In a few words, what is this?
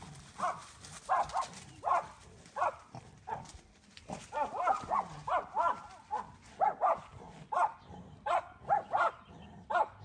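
dog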